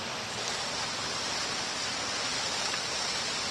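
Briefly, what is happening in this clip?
Steady rushing noise of wind and sea on the open deck of a ship, even and unbroken, with a low flutter.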